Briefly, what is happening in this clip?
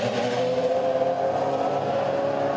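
Ferrari Formula 1 car engine pulling away at low pit-lane speed.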